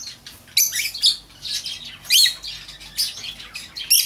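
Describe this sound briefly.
Rosy-faced lovebirds calling.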